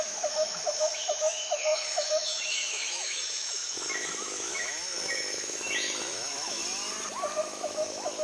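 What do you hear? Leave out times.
Rainforest ambience: birds calling over a steady high insect buzz.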